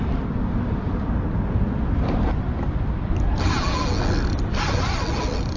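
Fishing reel ratcheting mechanically under the pull of a hooked striped bass, loudest for about a second midway, over a steady low rumble.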